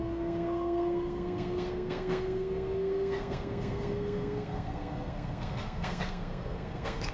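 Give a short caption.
Taiwan Railway EMU700 electric multiple unit heard from inside the cabin as it runs out of the station and picks up speed. Electric traction motors whine in several tones that slowly glide in pitch over a steady running rumble, with scattered sharp clicks from the wheels over rail joints.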